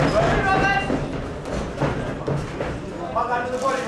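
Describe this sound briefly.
Amateur boxing bout.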